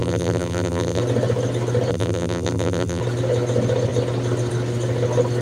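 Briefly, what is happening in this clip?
Steady low mechanical hum.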